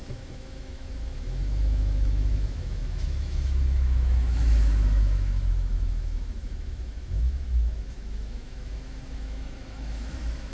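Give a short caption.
Low engine and road rumble of a car driving slowly on a city street, heard from inside the cabin.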